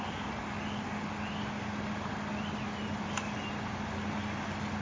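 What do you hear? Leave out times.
Steady outdoor background: a constant low mechanical hum over an even wash of noise, with faint short high chirps scattered through.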